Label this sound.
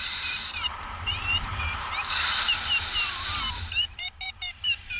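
variometer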